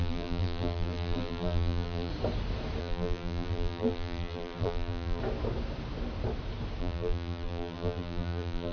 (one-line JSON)
{"title": "wolfsburg, brücke zur autostadt, rolltreppe", "description": "aufgang zur stadtbrücke\ndoppelrolltreppe, morgens\nsoundmap nrw\n- social ambiences, topographic field recordings", "latitude": "52.43", "longitude": "10.79", "altitude": "59", "timezone": "GMT+1"}